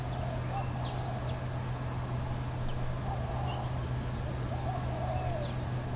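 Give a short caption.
Steady high-pitched insect chorus over a continual scatter of short calls in the distance.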